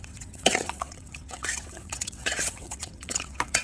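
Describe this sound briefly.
Metal spoon stirring marinated chicken pieces in a stainless steel bowl: irregular clinks and scrapes of spoon against steel, with the wet squelch of the thick marinade.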